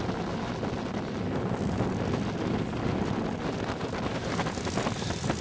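Steady wind buffeting the microphone over open, choppy water, with a couple of faint clicks near the end.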